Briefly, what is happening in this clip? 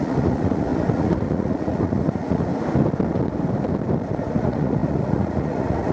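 Steady rumble of a steam-hauled passenger train running along the line, heard from inside a coach with wind rushing at the window.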